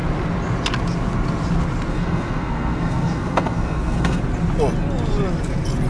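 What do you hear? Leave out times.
Steady low rumble of a car driving, heard from inside the cabin.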